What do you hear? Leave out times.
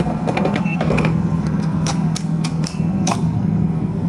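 Refueling a pickup truck at a gas pump: a steady hum of fuel flowing through the nozzle.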